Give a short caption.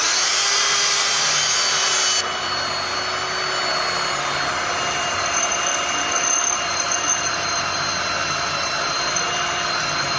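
Planet Power EID-700 RV 13 mm electric drill starting with a rising whine and running steadily under load as a large bit bores through thick iron.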